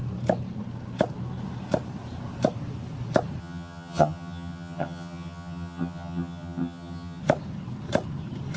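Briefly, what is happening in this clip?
Cleaver chopping carrot on a wooden chopping board.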